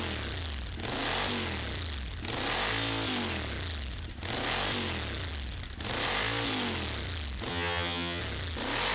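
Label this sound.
motorcycle exhaust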